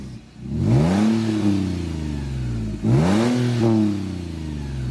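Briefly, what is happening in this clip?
2006 Nissan Pathfinder's 4.0-litre V6 exhaust through a Flowmaster Super 44 muffler, welded in place of the stock muffler, revved again and again from idle. There are about eight sharp blips, each rising quickly and sinking back to idle.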